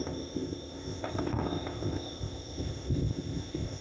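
Distant fireworks booming across the harbour: one low, sharp boom about one and a half seconds in, then a few lighter thumps around three seconds in.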